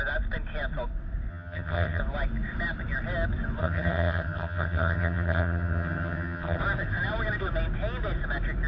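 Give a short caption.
A voice talking, thin and squeezed into the mid range as over a two-way radio, with a steady low wind rumble on the microphone beneath.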